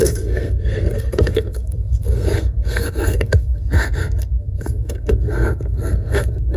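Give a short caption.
Small clicks, taps and scrapes of metal laptop parts as a MacBook Air's replacement display hinge is worked into place in the aluminium base.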